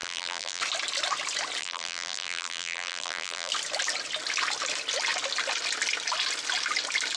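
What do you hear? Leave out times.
Water splashing and trickling steadily into a garden fish pond, a continuous fine patter with no break.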